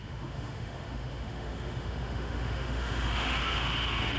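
A motor vehicle passing close by, its engine and road noise swelling over the second half and loudest about three and a half seconds in.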